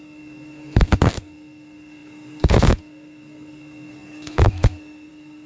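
Wire-feed (MIG) welder laying three short stitch welds on thin body sheet metal, each a crackling burst of about half a second, over a faint steady hum.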